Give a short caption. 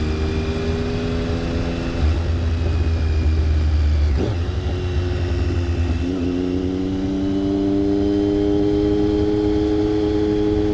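Triumph Speed Triple 1050's inline three-cylinder engine through an SC Project S1 titanium slip-on exhaust, heard up close at the exhaust while riding. The engine pulls through the gears: pitch climbs steadily in each gear and drops at each shift, repeatedly, with brief off-throttle breaks between pulls.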